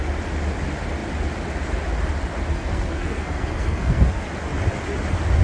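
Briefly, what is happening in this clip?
Swollen River Wye in flood, its fast brown water rushing in a steady noise.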